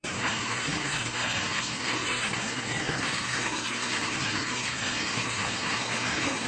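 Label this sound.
pet dryer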